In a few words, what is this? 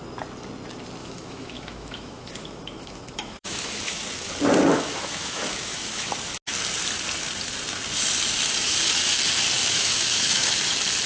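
sizzling food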